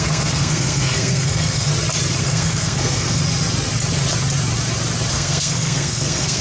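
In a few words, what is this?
vehicle engine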